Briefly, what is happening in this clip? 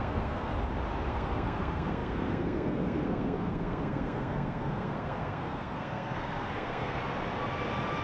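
Jet airliner engines running loud.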